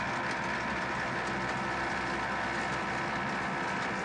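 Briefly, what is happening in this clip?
New Holland T7200 tractor driving a rock crusher through stony ground: the engine running steadily under load together with the crusher's working noise, with a scatter of faint sharp ticks throughout.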